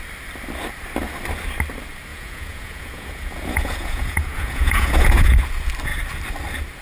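Snowboard sliding and scraping over snow, with a few sharp knocks from about four seconds in and a louder rush of scraping just after five seconds.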